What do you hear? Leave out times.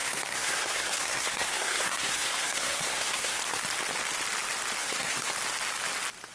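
Rain pattering on the nylon fabric of an MSR tent, heard from inside the tent: a dense, steady patter of drops.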